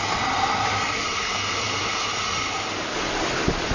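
Pork and vegetable stew simmering and sizzling in a thin wok over a gas burner, a steady rushing noise.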